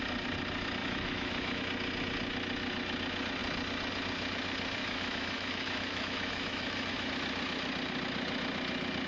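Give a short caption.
JCB 527-58 telehandler's four-cylinder diesel engine idling steadily.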